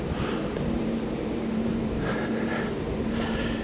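Steady hum of a motor vehicle running close by, one low tone holding level over street noise.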